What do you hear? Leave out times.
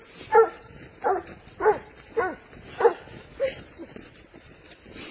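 Spanish hound (sabueso español) baying as it works a wild boar scent trail.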